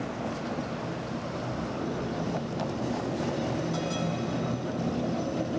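Green New Orleans Perley Thomas streetcar rolling past on its rails, a steady rumble of wheels and running gear, with a brief higher-pitched squeal or ring about three and a half seconds in.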